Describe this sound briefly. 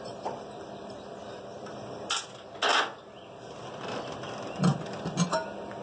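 Metal clinks and clatters from air-cleaner and intake-tube parts being handled and taken off a carbureted big-block engine. There are a few separate knocks.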